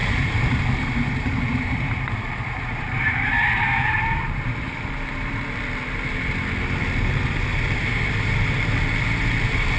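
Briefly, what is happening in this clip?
In-cabin sound of a 2008 Audi RS4's 4.2-litre V8 being driven hard on track, with road and wind roar. The engine swells and eases with the throttle.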